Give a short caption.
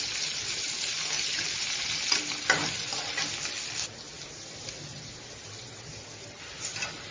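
Hot oil sizzling in an iron kadai for a dal tempering, with seeds and dried red chilli crackling and a metal spatula scraping and clicking against the pan.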